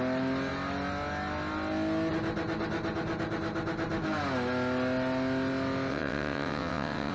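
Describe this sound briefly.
BMW E46's engine under hard acceleration through its ZF 5HP19 automatic transmission.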